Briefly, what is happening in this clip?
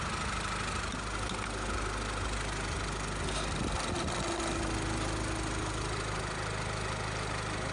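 Opel Signum's 2.2-litre Z22YH four-cylinder petrol engine idling steadily.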